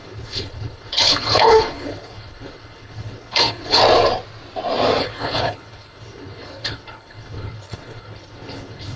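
Ladle stirring freshly added rice into mutton broth in a large cooking pot: three scraping strokes, about one, three and a half and four and a half seconds in, followed by a few faint light clicks.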